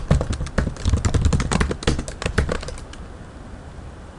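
Computer keyboard typing: a quick, uneven run of keystrokes that stops about three seconds in.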